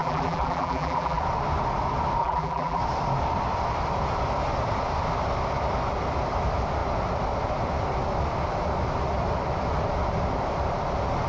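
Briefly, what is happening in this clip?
Singapore MRT train heard from inside the carriage while running between stations.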